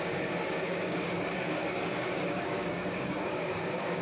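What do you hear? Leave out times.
Handheld gas torch on a hose burning with a steady, unbroken rushing sound.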